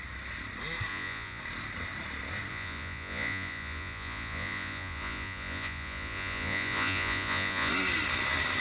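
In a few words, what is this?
motorcycle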